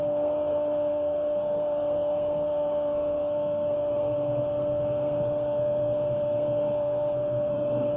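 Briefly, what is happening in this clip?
Football commentator's long drawn-out goal call, a single 'Gooool' held on one steady pitch, with crowd noise beneath.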